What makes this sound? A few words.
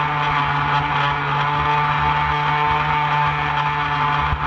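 RC boat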